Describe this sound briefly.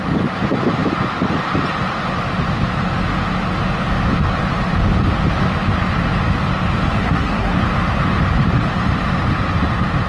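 Narrow-gauge diesel locomotive engine running steadily while the locomotive stands still.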